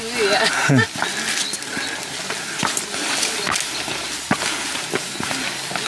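Footsteps on a stone-paved footpath: a few sharp, separate steps about a second apart, with a faint voice at the start.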